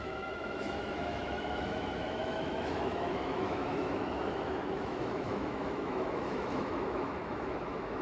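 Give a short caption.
A Keio subway train pulling out of an underground station platform: its traction motors whine in a set of tones that climb steadily in pitch as it gathers speed, over the rumble of its wheels on the rails.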